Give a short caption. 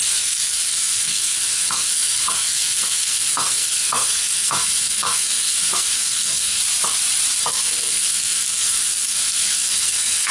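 Diced root vegetables frying in a large roasting pan: a steady sizzle with irregular pops and crackles.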